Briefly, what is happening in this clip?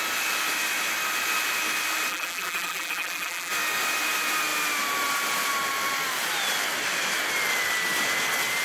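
TBRC Reflex 38 RC model plane's motor and propeller whining steadily over wind rushing past the onboard microphone. The whine sags slowly.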